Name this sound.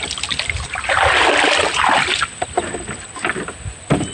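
fishing reel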